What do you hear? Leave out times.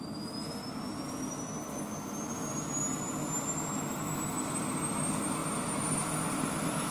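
Eurocopter EC135 twin-turbine helicopter engine starting.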